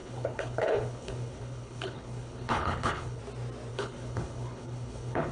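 A handful of short knocks and taps of a utensil against plastic containers while soap batter is worked in the pot, with a quick cluster of them near the middle. A faint steady low hum runs underneath.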